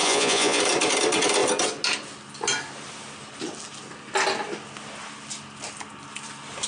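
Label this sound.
oil burner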